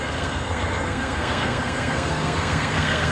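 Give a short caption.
CT Rail Hartford Line push-pull commuter train pulling out and rolling away, its diesel locomotive working at the far end and the wheels running on the rails.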